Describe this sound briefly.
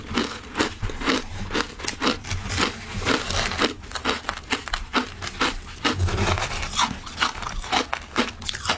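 Matcha shaved ice being bitten and chewed close to a clip-on microphone: a continuous run of crisp, crackling crunches, mouthful after mouthful.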